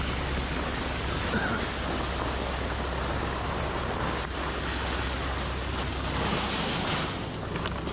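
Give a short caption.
Concrete mixer truck's diesel engine running steadily, with a rushing wash of wet concrete coming down the chute over it.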